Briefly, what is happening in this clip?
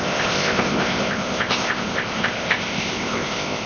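Two-colour Super Solna-type offset printing press running: a steady mechanical hum and clatter with scattered light clicks.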